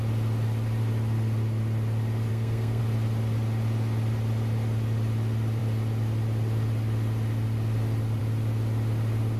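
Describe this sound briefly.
Aerobatic plane's piston engine and propeller droning steadily in flight, heard from inside the cockpit: a constant deep tone with higher overtones.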